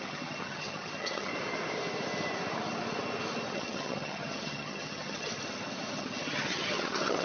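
Steady outdoor rushing noise, like a distant engine drone, with a faint thin high tone held throughout and a single sharp click just before the end.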